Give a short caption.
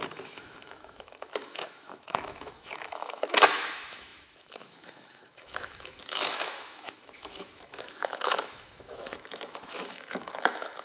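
Paint protection film being peeled off a truck's hood by hand: the clear plastic film crinkles and crackles in irregular bursts as it lifts off the paint and bunches up.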